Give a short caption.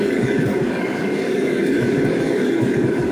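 EP1 electric locomotive and the coaches of a passenger express train passing close by at speed.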